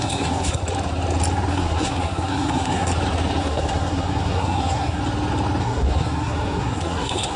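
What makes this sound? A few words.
motorcycle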